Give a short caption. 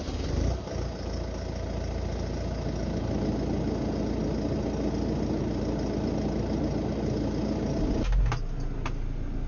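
A few clicks.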